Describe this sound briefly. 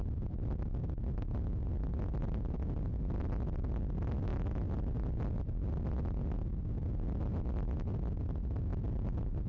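Storm wind buffeting the microphone over heavy surf.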